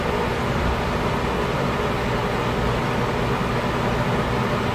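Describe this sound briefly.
Steady background hiss of room noise with a faint low hum, unchanging throughout; no distinct events.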